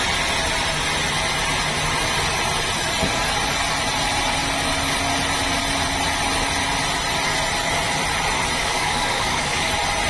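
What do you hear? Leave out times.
Large sawmill log bandsaw running as it cuts red meranti timber: a continuous machine noise with hiss, with no pauses.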